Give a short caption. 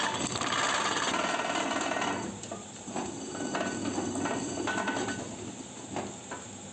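Tyre buffing machine's rotating cone rasp grinding the old tread off a spinning tractor tyre: a loud, rough, rasping grind that rises and falls in strength.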